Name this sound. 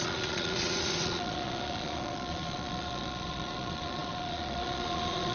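spray can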